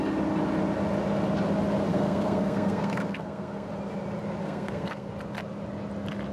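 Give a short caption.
A steady low engine hum, like an idling motor vehicle, with a few faint clicks.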